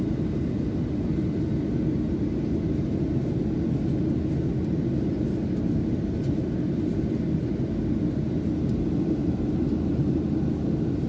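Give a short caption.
Jet airliner cabin noise in cruise: the steady roar of the engines and airflow over a Boeing 737's fuselage, even and unchanging, with its weight in the low range.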